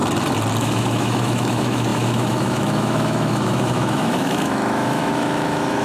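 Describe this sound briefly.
Drag-racing street cars' engines at a drag strip, loud throughout.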